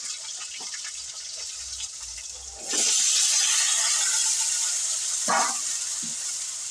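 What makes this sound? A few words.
frying food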